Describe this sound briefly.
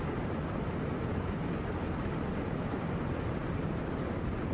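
Ducati Scrambler Sixty2 motorcycle cruising at a steady speed during its break-in, its engine running under a constant rush of wind noise on the rider's microphone.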